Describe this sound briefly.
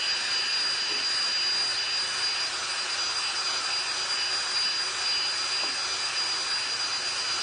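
Cordless drill (Kobalt 24 V brushless) spinning a brass wire wheel brush against the cylinder bores of a BMW M54 aluminium engine block: a steady high motor whine over the scrubbing of the wire bristles.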